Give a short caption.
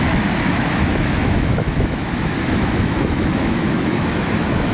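Surf breaking and washing up a sandy beach in a steady wash of noise, with wind buffeting the microphone.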